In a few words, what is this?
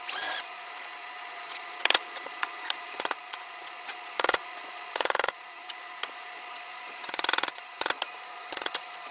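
power drill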